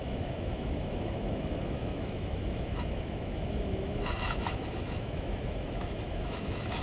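Wind buffeting the microphone of a stick-held camera on a tandem paraglider in flight: a steady low rumble, with a short cluster of clicks about four seconds in.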